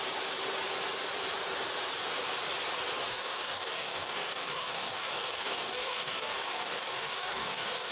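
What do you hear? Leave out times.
Kubota four-row combine harvester running steadily while cutting lodged rice.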